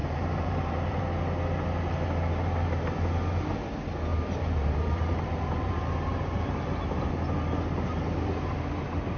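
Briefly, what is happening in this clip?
Heavy diesel engines of a dump truck and a Shantui bulldozer running steadily with a deep low hum while the truck tips its bed.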